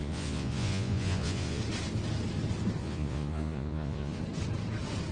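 Supermarket background noise: a steady low hum with faint rustling and light clicks.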